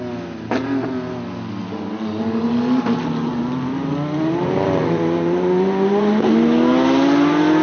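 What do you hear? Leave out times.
GT race car engines, among them a Ferrari 488, accelerating hard on a wet circuit, the pitch climbing and dropping sharply at each upshift.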